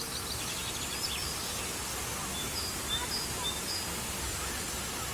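Steady rushing background noise with small birds chirping: short high chirps repeat in a series about two and a half seconds in, after a faint rapid twitter near the start.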